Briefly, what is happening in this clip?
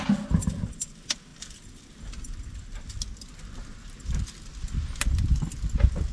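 Lump charcoal burning in a jerk pan, crackling and popping in scattered sharp snaps over a low, uneven rumble.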